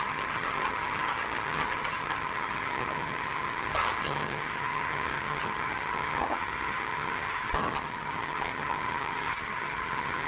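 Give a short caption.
A steady hiss with scattered light clicks and knocks of a plastic enclosure and a marker being handled on a tabletop.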